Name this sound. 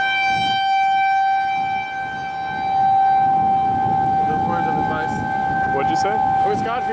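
warning siren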